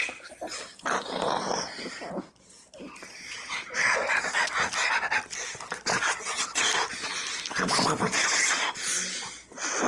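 Dogs snuffling and breathing hard right at the microphone, in irregular bursts, with rubbing and bumping as their fur brushes against it.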